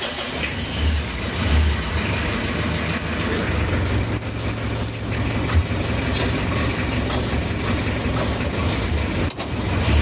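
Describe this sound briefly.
Mitsubishi L300's 4D56 four-cylinder diesel engine running just after starting, heard from inside the cab.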